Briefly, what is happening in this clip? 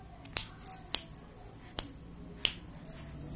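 A series of sharp tongue clicks, about seven, spaced unevenly.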